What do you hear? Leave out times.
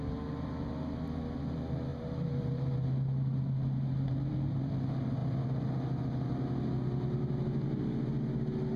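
Outboard motors of fishing boats running at speed.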